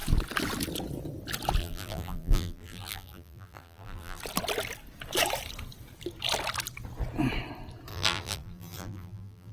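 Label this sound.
water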